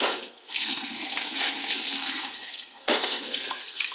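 Two cleaver chops into mutton on a chopping board, a lighter one at the start and a heavy, loud one about three seconds in, over a steady rushing noise.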